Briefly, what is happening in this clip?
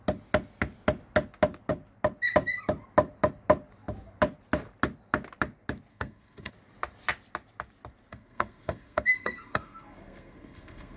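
A small hammer bashing a soil-caked clump of corroded WW2 bullets in a plastic paddling pool.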